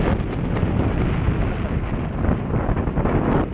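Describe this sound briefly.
Wind buffeting the microphone on a moving two-wheeler, a loud, continuous rush with road and engine noise of the ride underneath.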